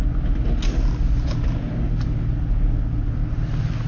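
Car interior noise while driving: a steady low rumble of engine and tyres heard from inside the cabin, with a few faint ticks in the first couple of seconds.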